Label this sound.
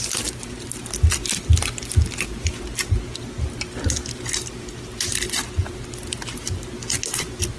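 slime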